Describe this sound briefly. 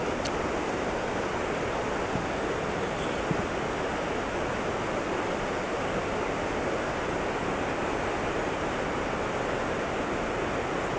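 Steady rush of flowing creek water running over a shallow riffle.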